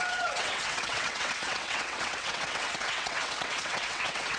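Studio audience applauding steadily, with one brief rising call from the crowd right at the start.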